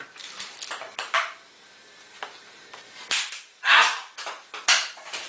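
A ping-pong ball being hit and bouncing off hard surfaces: a string of separate sharp knocks, the loudest about four seconds in.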